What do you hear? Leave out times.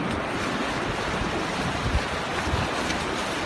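North Sea surf washing over a flat sandy beach, a steady rushing noise, with wind buffeting the microphone in uneven low gusts.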